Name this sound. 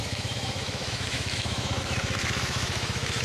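engine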